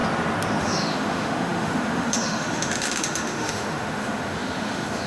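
Small metal clicks and taps as a nitro engine's crankcase and internal parts are handled during disassembly, with a quick cluster of clicks about three seconds in and a louder sharp knock at the end.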